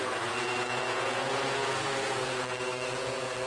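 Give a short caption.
Large quadcopter with Cobra 4010 350kv motors and T-motor 1530 propellers lifting off and climbing away, its propellers buzzing with a wavering pitch. The sound fades steadily as it gains distance.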